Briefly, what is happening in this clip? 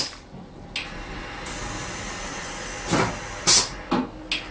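Flush cycle of a stainless-steel train vacuum toilet: a very short rinse of water and several short, harsh suction whooshes with knocks, the vacuum suction really loud. A steady low hum of the train runs underneath.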